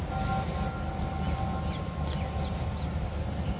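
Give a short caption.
Rural waterside ambience: insects, such as crickets, making a steady high-pitched buzz over a low rumble.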